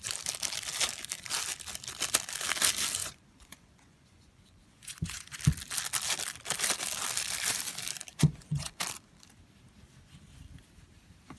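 Thin clear plastic bag crinkling as a packaged knife is handled and unwrapped, in two spells. Then two light knocks about eight seconds in.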